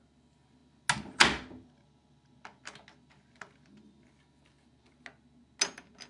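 Camera handling noise: two loud thumps about half a second in, then scattered light knocks and clicks, and another sharp knock near the end.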